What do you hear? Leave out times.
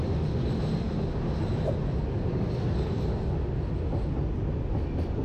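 Express train running at speed: a steady rumble of the wheels on the track with scattered rail-joint clicks.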